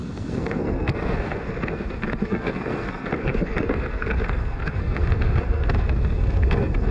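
A sled sliding fast over packed snow: a steady scraping rush dotted with many small clicks and knocks, getting louder as it picks up speed, with wind buffeting the microphone.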